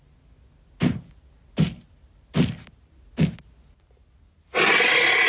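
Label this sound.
dinosaur sound effects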